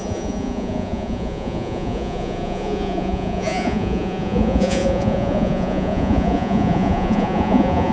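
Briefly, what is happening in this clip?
JR West 207 series electric train accelerating away from a stop, heard from inside the front car. The traction motors give a whine of several tones that rises steadily in pitch, over wheel and running noise that grows louder as the train gathers speed.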